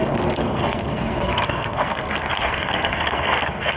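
Paper burrito wrapper crinkling and rustling in the hands as it is pulled back and rewrapped, a run of small sharp crackles.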